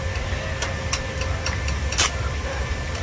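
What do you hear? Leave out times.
Stick welding on steel window-grill bars with a small inverter welder: a string of short sharp clicks as the electrode touches and strikes.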